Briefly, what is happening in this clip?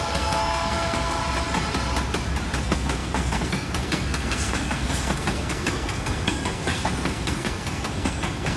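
Freight train cars, covered grain hoppers and tank cars, rolling past at speed with a dense rumble and clicking of wheels over the rail joints.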